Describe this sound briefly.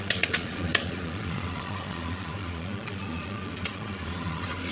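Popped popcorn being scooped out of a pan with a spatula and tipped into a glass bowl: a few sharp clicks and knocks, in two short clusters, over a steady low hum.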